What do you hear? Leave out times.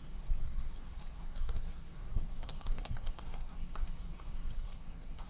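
Typing on a computer keyboard: short runs of irregular keystrokes with pauses between them, over a low steady hum.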